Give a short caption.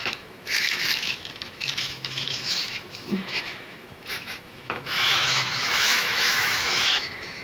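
Hands handling a small ball and spreading gold glitter and tinsel strands across a tabletop: faint rubbing and rustling in several short bursts.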